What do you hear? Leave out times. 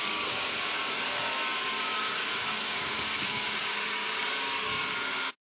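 Scott PL4810 stainless-steel plow mixer running empty: a loud, steady machine whirr from its motor and gear drive, with a few held whining tones.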